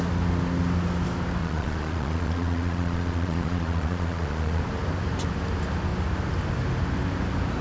Recorded at the back entrance to the center for the arts at Muhlenberg College. Recorded at 1:50 pm using a Sony Zoom recorder.